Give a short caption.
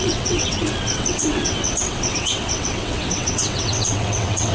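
Forest ambience: several birds singing and chirping, with a fast, high, repeated ticking chirp running throughout.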